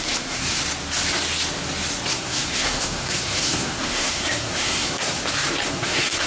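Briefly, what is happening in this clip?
Hands pressing and patting yeast dough flat on a floured wooden table: a run of soft, irregular taps and pats.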